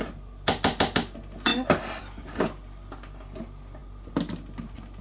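Sharp plastic knocks and clicks from handling a small electric food chopper's bowl, spatula and lid, with a quick run of four or five taps about half a second in and a short rattle soon after.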